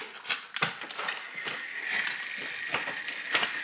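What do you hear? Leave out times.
Hard plastic toy track pieces clicking and knocking together as they are handled.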